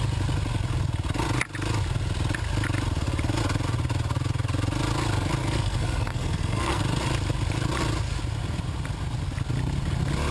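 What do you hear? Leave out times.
Dirt bike engine running loudly and steadily under riding load, with sharp knocks and rattles several times as the bike hits bumps.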